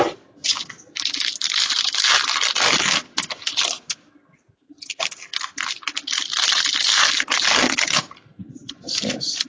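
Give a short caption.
Foil wrappers of Topps Platinum football card packs being torn open and crinkled in bursts, with cards handled.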